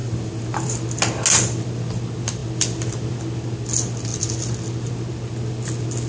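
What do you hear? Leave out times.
Small plastic clicks and scratches from hands working at the lower corner of a laptop's screen bezel.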